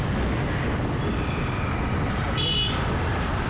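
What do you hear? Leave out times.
Motorcycle riding through traffic, with steady wind rush and engine and road noise on the rider's microphone.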